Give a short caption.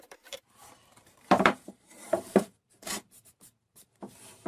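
Small hand work on wood: a run of sharp clicks and taps.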